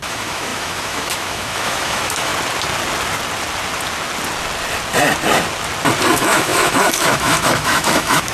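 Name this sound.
hand saw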